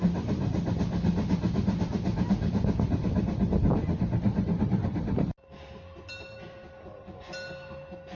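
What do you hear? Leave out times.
A narrow-gauge steam train running, heard from an open car just behind the locomotive: a loud steady rumble with a fast rattle of the wheels.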